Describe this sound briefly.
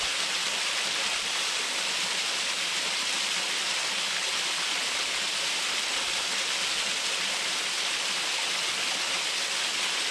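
Small waterfall, the upper portion of Tip Toe Falls, with water pouring and splashing in a steady, even rush that does not change.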